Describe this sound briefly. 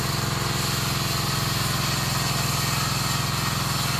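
Small stationary engine running steadily, driving a sawmill's saw table.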